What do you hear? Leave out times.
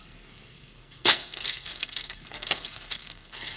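A dry sand-and-cement block crunched and crumbled by hand, with gritty crumbs and powder falling onto a thin metal sheet.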